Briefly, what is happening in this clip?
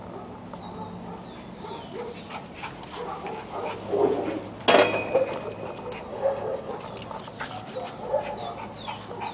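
Two Lhasa apsos playing chase and play-fighting, making small dog sounds.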